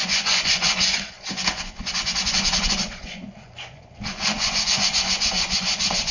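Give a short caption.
Sandpaper rubbed by hand over dried joint compound on a sheetrock patch, in quick back-and-forth strokes.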